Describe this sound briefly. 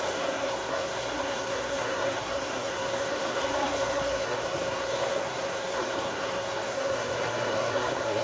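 Tractor engine running at a steady speed, with a steady whining tone over it.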